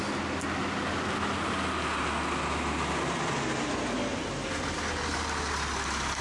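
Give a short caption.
Fire truck engine running steadily at idle: a low hum with an even hiss over it.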